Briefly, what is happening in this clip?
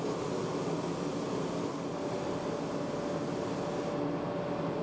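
Paint spray booth running: steady rushing air with a hum from the ventilation fans, and a spray gun hissing as it is used.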